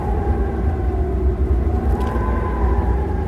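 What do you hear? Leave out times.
A steady low rumble with faint tones that slowly rise and fall, and a few sharp clicks.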